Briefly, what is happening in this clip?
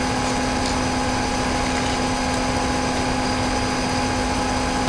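Steady background hum with a low droning tone over a faint hiss, broken only by a few faint ticks.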